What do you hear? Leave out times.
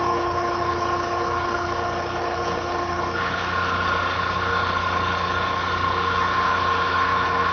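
Hydraulic power unit running the student-built hydraulic crane: a steady pump whine and hum whose tones shift a few times as the crane is worked.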